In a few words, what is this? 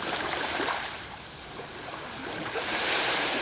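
ocean waves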